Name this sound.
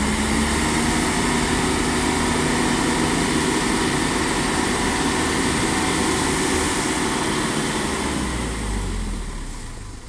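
dump truck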